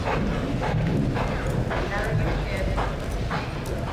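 Hoofbeats of a loping horse on soft arena dirt, a short thud about every half second.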